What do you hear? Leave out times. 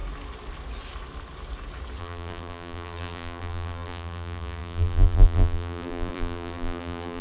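Hot spiced-oil tadka sizzling faintly as it is scraped from a small frying pan onto cooked lentils in a pot, with light scrapes of a silicone spatula against the pan.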